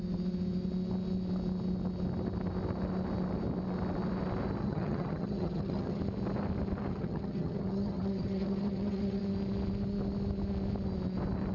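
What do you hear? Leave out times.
The quadcopter's electric motors and propellers buzz with a steady hum in flight, with wind noise rushing over the onboard microphone.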